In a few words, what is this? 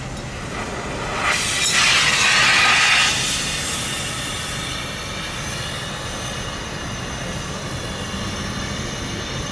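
gas hiss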